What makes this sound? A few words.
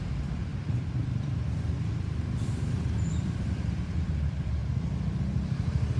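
airplane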